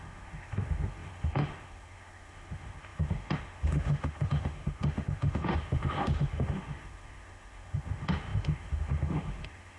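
Computer keyboard being typed on: irregular key clicks in short runs, with brief pauses between.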